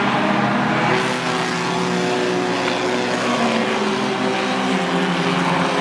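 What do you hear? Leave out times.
A pack of compact stock cars racing on a short paved oval. Several engines run hard together, their pitches rising and falling as the cars go through the turns and down the straights.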